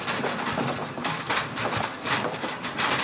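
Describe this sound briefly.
An excavator grapple grinding and twisting a bundle of eucalyptus logs against a spiked steel debarking rack: bark tearing with dense crackling and cracking of wood over the running excavator engine.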